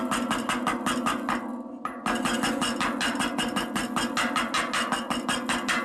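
Rapid light hammer taps, about seven a second, metal on metal, as a small hammer drives the bearing retaining ring down into the hub shell of a Sturmey-Archer AW three-speed hub, with a brief pause about one and a half seconds in. A steady low hum runs underneath.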